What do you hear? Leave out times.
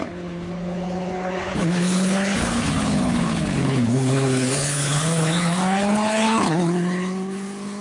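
Ford Fiesta R5 rally car's turbocharged four-cylinder engine revving hard as it passes at speed on a tarmac stage, its pitch climbing through each gear and dropping sharply at shifts and braking, over and over across several passes.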